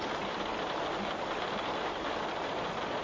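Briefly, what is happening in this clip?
Heavy rain falling on window glass: a steady, dense spatter of drops.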